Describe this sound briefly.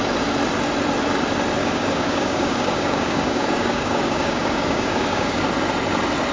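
Airport ramp bus driving across the apron, heard from inside the cabin.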